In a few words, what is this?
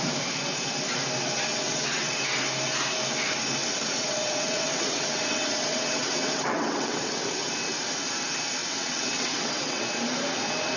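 tunnel washer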